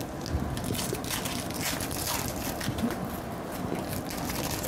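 Foil trading-card pack wrapper being torn open and crinkled by hand: faint, a series of short crackles, loudest in the first half.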